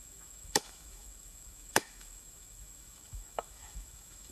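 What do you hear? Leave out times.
A knife chopping on a round wooden board.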